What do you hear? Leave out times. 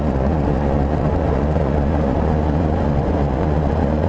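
Steady cabin noise of a Boeing 737-700 in flight: the drone of its CFM56 jet engines and the rush of air past the fuselage.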